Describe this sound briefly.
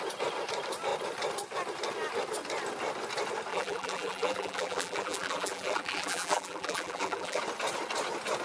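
Vintage Waterloo Boy stationary engine running, with a steady rapid mechanical clatter.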